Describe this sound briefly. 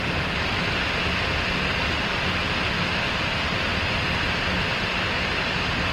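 Steady hiss of room tone and microphone noise, with no distinct sound.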